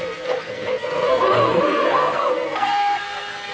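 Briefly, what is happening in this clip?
Bambu Lab FDM 3D printer printing, its stepper motors whining in tones that rise, fall and shift as the print head moves.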